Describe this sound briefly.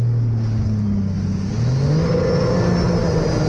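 Supercharged Rotax 1630 ACE three-cylinder engine of a 2018 Sea-Doo RXP-X 300 jet ski running hard, its pitch rising and falling again and again with throttle changes through the turns, with a high whine that follows the engine speed. Rushing wind and water spray run underneath.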